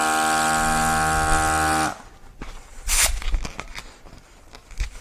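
Electric balloon inflator motor running with a steady hum as it fills a long red twisting balloon, cutting off about two seconds in. Then softer rubbing and squeaking of the inflated rubber balloon as it is handled, with a few light clicks near the end.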